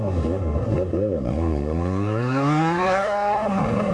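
Yamaha XJ6's 600 cc inline-four through a bare exhaust pipe, pulling away on the throttle. The revs are low and uneven at first, then climb steadily for about two seconds and drop with a gear change near the end.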